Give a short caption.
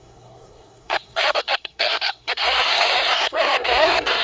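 Loud static hiss from a railroad scanner radio, chopping in and out.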